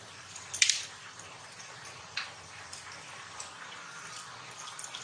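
Small clay cup clinking against a miniature clay pot as rice is tipped in. There is a sharp cluster of clicks about half a second in, another click a moment later, and light ticking of grains.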